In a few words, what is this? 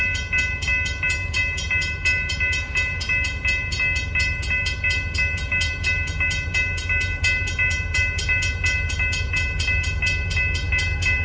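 crossing bell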